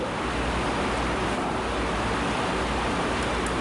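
Steady, loud rushing noise with a low rumble underneath and no speech.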